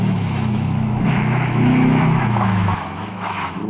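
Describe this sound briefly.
Subaru Impreza rally car's flat-four engine revving hard up through the gears and lifting off again and again, its pitch repeatedly climbing and dropping as it drives a loose gravel stage.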